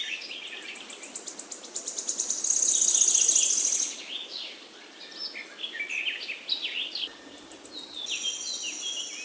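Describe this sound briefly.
Small birds chirping and trilling in rapid warbling phrases, in several bouts with short pauses between.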